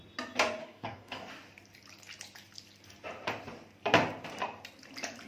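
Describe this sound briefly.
Wet squelching and splashing of hands working raw poultry liver and gizzards in a wet flour paste on a metal tray, with sharp clicks of a knife and hands against the metal.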